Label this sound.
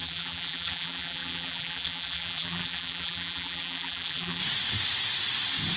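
steam locomotive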